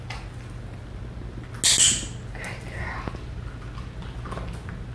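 Dog-training clicker giving one sharp click about two seconds in, marking the dog's interest in the toy for a food reward. Fainter soft handling sounds follow.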